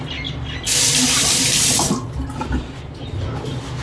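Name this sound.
water tap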